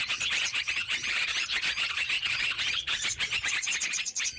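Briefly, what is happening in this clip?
Bird-trapping lure recording of trucukan (yellow-vented bulbul) calls: a loud, dense, unbroken chatter of many birds at once.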